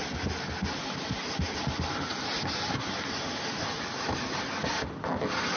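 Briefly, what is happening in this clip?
A paper towel rubbing over a varnished wooden cabinet door as lemon oil is wiped into the finish.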